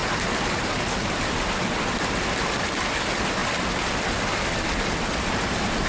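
Steady rain falling on a pond's surface: an even hiss with faint scattered drop ticks.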